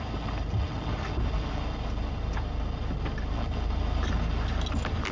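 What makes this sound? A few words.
knocks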